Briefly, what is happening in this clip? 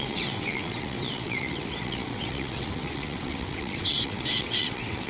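Wild birds chirping and calling over a steady outdoor hush, a continuous scatter of short high chirps.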